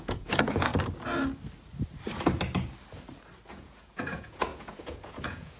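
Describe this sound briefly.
Wooden door being opened and handled: clicks and knocks from the knob and latch.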